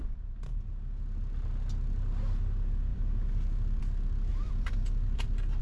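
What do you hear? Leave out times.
Toyota Land Cruiser 70's 1HZ straight-six diesel running steadily while driving on a dirt road.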